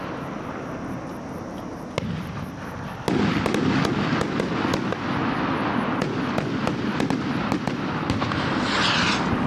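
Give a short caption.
Hand-made skyrockets going off in a fireworks display: a continuous rushing, crackling noise broken by many sharp bangs of bursting shells.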